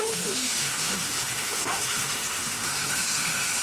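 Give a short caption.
Water running steadily from a tap and splashing into a kitchen sink.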